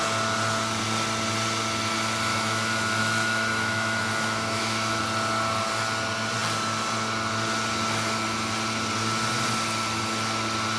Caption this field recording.
Leaf blowers in the park... what a useless job. Zoom H2 recorder internal mics.